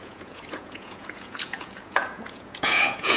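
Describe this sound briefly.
A person slurping oil-splashed noodles in two long loud sucking bursts, with soft chewing and mouth clicks between them.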